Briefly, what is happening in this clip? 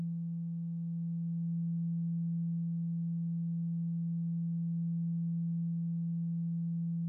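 A steady low sine-wave tone, held at one pitch, driving a cymatics setup whose vibrating liquid surface forms ripple patterns.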